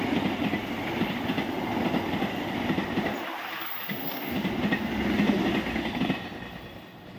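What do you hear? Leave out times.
Coaches of the Argo Dwipangga express train rolling past at speed behind a CC206 diesel-electric locomotive, with a loud steady rumble and rattle of wheels on rail.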